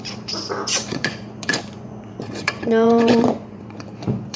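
Markers clicking and rattling against each other and their cup as a hand rummages through it: a series of sharp separate clicks. A drawn-out spoken "No" comes about three seconds in.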